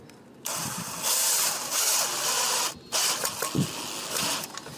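DeWalt cordless drill driving a deck screw into a wooden stake. It runs for about two seconds with two louder surges, stops, and a few sharp clicks follow.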